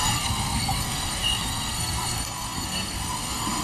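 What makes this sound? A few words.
ambience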